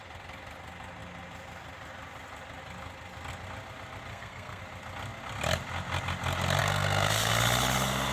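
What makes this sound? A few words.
tractor engine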